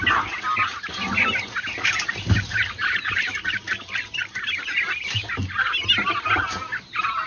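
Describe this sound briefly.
A flock of juvenile Coturnix quail chirping and peeping continuously, many short calls overlapping. A few low thumps stand out along the way.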